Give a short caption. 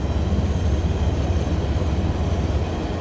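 Diesel-hauled container freight train on the move: a steady low locomotive engine drone over the rumble of the wagons rolling on the rails.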